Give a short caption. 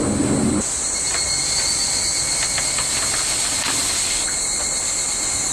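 Steady high-pitched chirring of insects.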